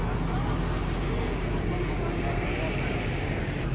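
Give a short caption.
Busy street ambience dominated by a steady low hum of idling motor vehicles, with indistinct voices of passers-by.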